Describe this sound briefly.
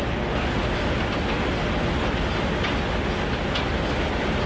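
Diesel locomotive TTI/IRMX 260 idling close by with a steady, loud rumble.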